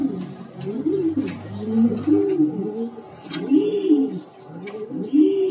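Domestic pigeons cooing, several birds overlapping in a steady run of low coos, each rising and falling in pitch.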